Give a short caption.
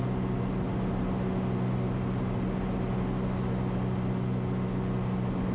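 Ikarus C42 light aircraft's engine and propeller running steadily at climb power, heard from inside the cockpit as a constant, even drone that does not change in pitch.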